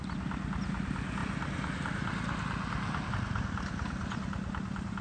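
An engine running steadily with a rapid, even pulse and a low hum, fading in at the start.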